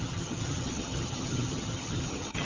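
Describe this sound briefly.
A few sharp metallic knocks as an aluminium stockpot is handled on a charcoal stove.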